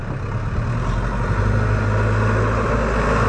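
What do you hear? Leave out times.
Snow plows working a snow-covered road.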